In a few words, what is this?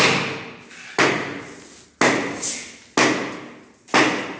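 thuds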